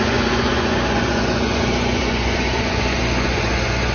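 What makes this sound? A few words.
grader engine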